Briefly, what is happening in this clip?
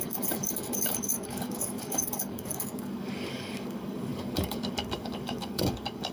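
Bunch of keys jangling on a steel key ring while the key is handled and pulled out of a Yardeni euro profile lock cylinder, giving sharp metallic clicks with a bright ring. A dull knock stands out late on.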